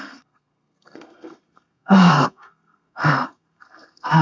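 A scooter rider breathing heavily into her helmet microphone: three loud, breathy exhales about a second apart, starting about two seconds in. It is the nervous breathing of a rider frightened on a steep, rutted dirt descent.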